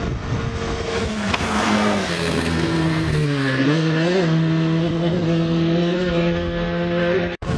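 Rally car engine running hard on a stage. Its pitch steps down over the first two seconds as the car slows, dips again around three and a half seconds, then climbs and holds at high revs as the car comes on. The sound cuts off abruptly near the end.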